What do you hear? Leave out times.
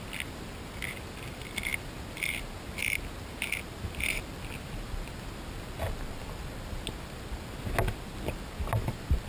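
Grass carp crunching corn kernels and cat kibble underwater, the food cracking between their throat teeth.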